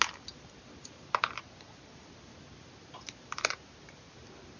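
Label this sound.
nail nippers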